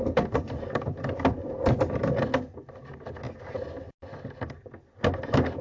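Sewer inspection camera's push cable being drawn back through the line, with irregular clicks and knocks over a steady low rumble and hum. The sound cuts out for an instant about four seconds in.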